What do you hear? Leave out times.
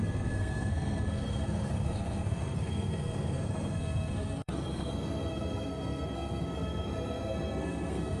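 Helicopter in flight heard from inside the cabin.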